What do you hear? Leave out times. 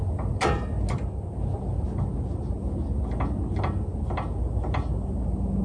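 Metal screw clamp being tightened by hand: one sharp click.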